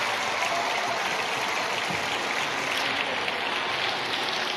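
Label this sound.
crowd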